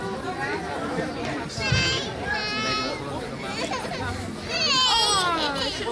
Binaural recording made on the bi-annual 'Home Made Marker' in the Zeehelden Quater of The Hague.